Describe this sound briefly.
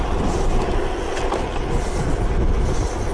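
An electric bike's motor whining steadily while the bike is ridden.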